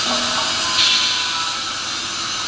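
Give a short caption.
Steady industrial noise in a large metal fabrication hall.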